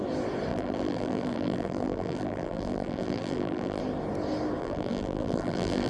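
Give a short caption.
MQ-9 Reaper's rear-mounted turboprop engine and pusher propeller running steadily as the drone taxis.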